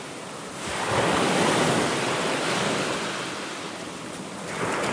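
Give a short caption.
Surf.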